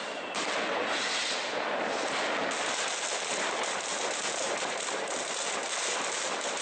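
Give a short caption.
Fireworks going off all around without a break: a dense crackle of rocket bursts and firecracker bangs and pops.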